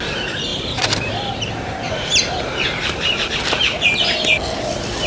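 Small birds chirping in short, quick calls, thickest between about two and a half and four and a half seconds in. One sharp click comes about a second in, likely a camera shutter.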